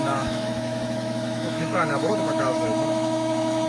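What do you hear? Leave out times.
Old DC electric motor with brushes, run from a speed controller, spinning at a steady speed with a steady whine and hum.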